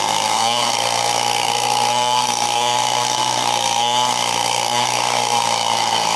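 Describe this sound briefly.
Two-stroke chainsaw with a long bar ripping lengthwise through a large trembesi log, running steadily under load.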